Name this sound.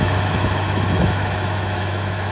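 tractor engine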